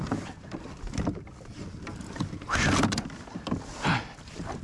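Handling noise in a plastic fishing kayak: a metal measuring board and a large snakehead being shifted about, with irregular knocks and rustles.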